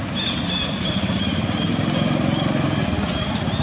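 A low engine rumble that swells through the middle, with a run of short, high chirps in the first half.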